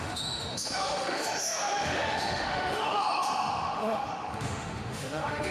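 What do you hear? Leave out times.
Indoor basketball game: a basketball dribbled on a hardwood gym floor, with sneaker squeaks and players' voices calling out, all echoing in the gym.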